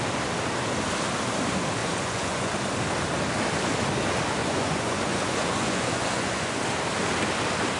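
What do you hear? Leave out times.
Floodwater rushing in a strong current, a loud steady rush.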